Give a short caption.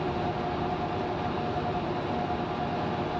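Inside the cabin of a Scania L94UB Wright Solar single-deck bus travelling at a steady speed: its diesel engine and drivetrain run with a constant high whine over a steady rumble of road and tyre noise.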